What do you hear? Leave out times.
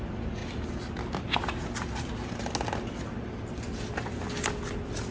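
Pages of a picture book being turned by hand: paper rustling, with a few short crisp clicks scattered through.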